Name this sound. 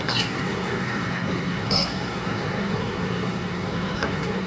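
pouring water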